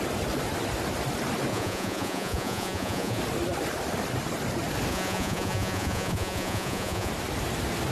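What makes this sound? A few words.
noise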